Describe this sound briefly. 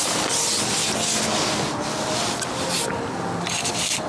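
A carbon fishing pole being pushed out over the water, rubbing as it slides through the angler's hands and over his seatbox in a run of short, irregular strokes.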